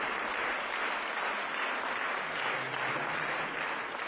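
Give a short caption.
Concert audience applauding: many hands clapping in a steady, dense patter that neither builds nor dies away.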